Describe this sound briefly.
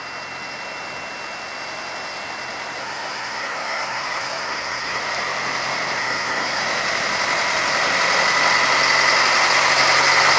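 Small narrow-gauge diesel locomotive running along the track.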